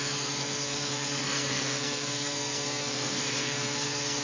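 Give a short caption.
Gerni pressure washer running steadily: a motor hum under the hiss of water from a rotating jet nozzle spraying onto a concrete path.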